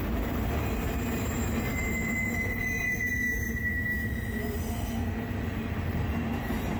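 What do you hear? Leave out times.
Autorack freight cars rolling past on steel rails: a continuous rumble and rattle of wheels and car bodies, with thin, high-pitched wheel squeals now and then.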